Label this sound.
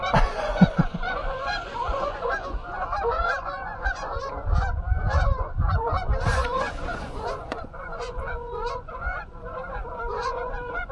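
goose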